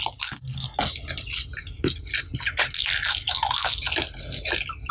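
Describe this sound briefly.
Close-miked chewing of cheese pizza, with crisp crunches from the baked crust.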